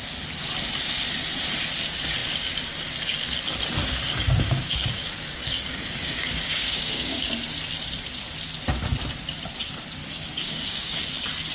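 Hot cooking oil sizzling steadily in a frying pan, with a few soft knocks as fried chicken wings are set down on a paper-towel-lined plate.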